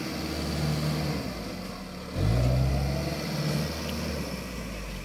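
Mini rice harvester's engine running while the machine is bogged down in deep paddy mud, revving up and getting louder about two seconds in as it strains to pull free.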